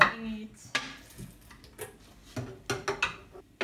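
A few light, scattered clicks and knocks of a metal pot and kitchen items being handled at the stove.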